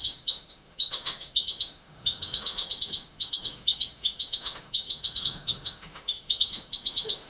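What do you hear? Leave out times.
A female goldfinch repeating the same single phrase again and again.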